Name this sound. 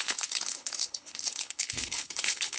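wrapper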